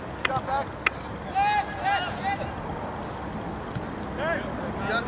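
Distant voices of players calling out across a soccer field, in short shouts over steady outdoor background noise, with two sharp knocks about half a second and a second in.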